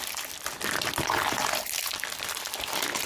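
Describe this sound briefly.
Hands kneading, squeezing and folding a large mass of slime mixed with clay and beads: a dense, irregular run of small squelches, clicks and pops.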